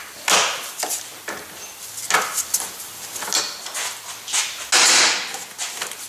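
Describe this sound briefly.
Hands working the radiator overflow hose at the plastic filler neck: a run of short clicks and knocks.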